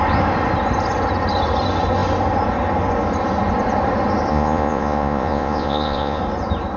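Steady outdoor background noise with faint, high chirps from small birds scattered through it, fading out near the end.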